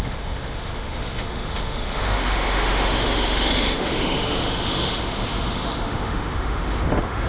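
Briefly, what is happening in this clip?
Road traffic passing close by on a multi-lane road, a steady rush of cars and trucks going past.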